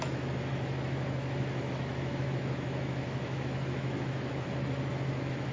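Steady low mechanical hum under an even hiss, with one faint click shortly after the start.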